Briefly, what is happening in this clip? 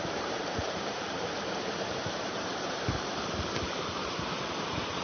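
Rocky mountain stream rushing between boulders, a steady noise of running water.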